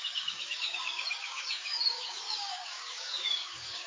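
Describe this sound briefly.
Birds chirping and trilling.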